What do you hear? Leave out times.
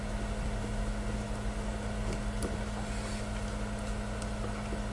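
Steady electrical hum over a low drone.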